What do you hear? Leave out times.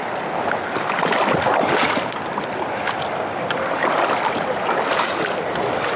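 Steady rush of a mountain river flowing over rocks.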